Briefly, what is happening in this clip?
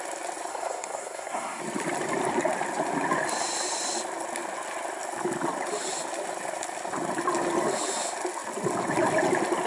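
Scuba regulator breathing heard underwater.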